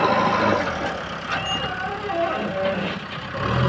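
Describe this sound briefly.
Diesel engine of a JCB 3DX backhoe loader running as it digs and lifts with its loader bucket.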